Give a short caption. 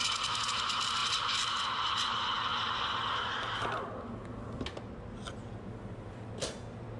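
Espresso machine steam wand purged with a short hiss.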